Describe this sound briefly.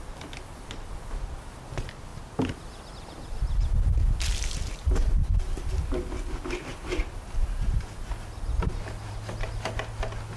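A detail brush scrubbing and knocking around the engine and front end of a Harley-Davidson trike during a hand wash. Scattered clicks and knocks.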